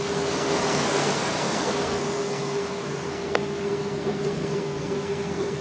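Steady drone of a ferry underway, heard inside its cabin: a constant engine hum under a rushing wash of water. The rush swells briefly about half a second in.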